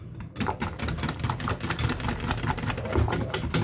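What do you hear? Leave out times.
Wire whisk beating crêpe batter in a glass bowl.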